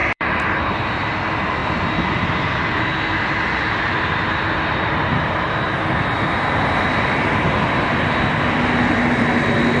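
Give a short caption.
Twin-engine jet airliner on final approach.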